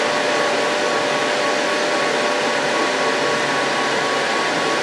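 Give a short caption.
Desktop laser welder's water-cooling system running after power-on, its pump and fan giving a steady even whir with a faint constant whine as water circulates through the tubes to the tank.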